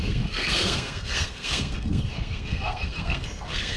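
Small electric RC rock crawler with a 550 Axe motor driving on concrete: a faint, steady high motor whine over low rumble, with brief scrapes of its tyres and chassis.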